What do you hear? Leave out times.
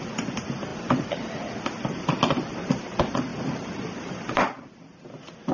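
Plastic Lego bricks being handled and pressed together, making scattered light clicks.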